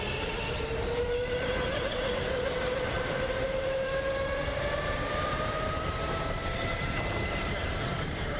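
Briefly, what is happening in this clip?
Electric go-kart motor whining at speed.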